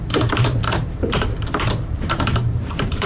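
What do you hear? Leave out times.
Computer keyboard typing, irregular runs of keystrokes, with a faint steady hum beneath.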